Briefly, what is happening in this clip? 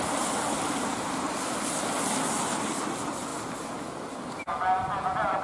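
Town street sound with road traffic passing on wet roads, in several short stretches that change abruptly.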